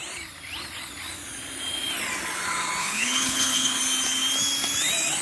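Electric RC car fitted with an electric ducted-fan (EDF) jet, its motor and fan whining high over a rushing hiss. The whine steps up in pitch about half a second in and again midway, growing louder as the car speeds off.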